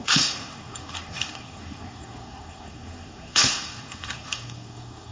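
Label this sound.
suppressed rifle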